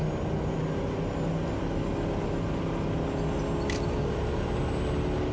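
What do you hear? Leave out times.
Ford 6.8-litre V10 engine, first running steadily beside a truck's front wheel.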